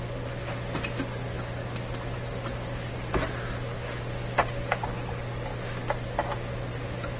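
Scattered light clicks and taps from handling at a workbench, a few sharp ones standing out, over a steady low hum.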